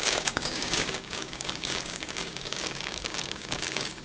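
Clear zip-lock plastic bag crinkling as hands handle and open it: a continuous run of small crackles and rustles.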